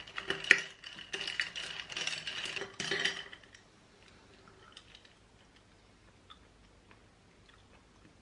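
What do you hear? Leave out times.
Eating instant noodles from a saucepan.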